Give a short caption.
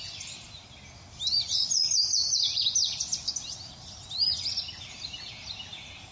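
Birdsong ambience: small birds chirping and whistling.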